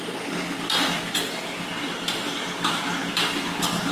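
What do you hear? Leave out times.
Metal spatulas striking and scraping on the steel cold plate of a rolled-ice-cream pan. About eight sharp clicks come at uneven intervals.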